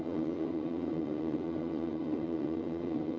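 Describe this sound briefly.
Cabin noise of a jet airliner in flight, heard from a window seat: the steady drone of the turbofan engines and rushing air, with a constant low hum that does not change.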